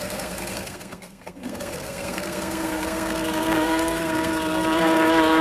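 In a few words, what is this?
sewing machine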